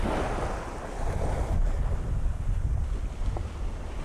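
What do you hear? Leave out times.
Small Gulf of Mexico waves breaking and washing up the shore in gentle surges.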